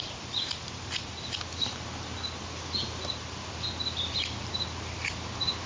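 Detail knife whittling a basswood blank: a few faint, crisp slicing clicks as the blade takes corners off, bunched in the first couple of seconds with two more near the end. Faint high chirping sits underneath.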